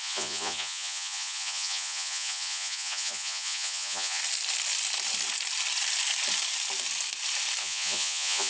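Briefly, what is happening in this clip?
Chopped tomatoes and small onions sizzling in hot oil in a non-stick pan: a steady frying hiss, with a spatula stirring and knocking against the pan at irregular moments. The tomatoes have just gone in to cook until soft for a gravy.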